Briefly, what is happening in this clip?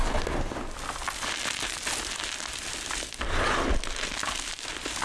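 Hands squeezing and crushing soft gym chalk in a bin of loose chalk powder.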